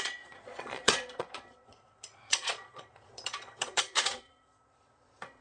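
Small steel hardware clinking and knocking as a J-hook with its washer and lock nut is handled and fitted through a steel tie-down bar: irregular clusters of light metal clicks, the sharpest about a second in.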